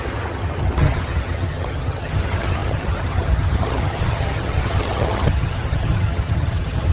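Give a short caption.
Surf washing up a sandy beach.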